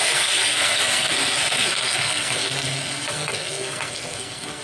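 Blended dal-and-egg batter poured into hot oil in a metal kadai, sizzling loudly at once and slowly dying down as it settles. A few sharp clicks come near the middle as the last batter is scraped out.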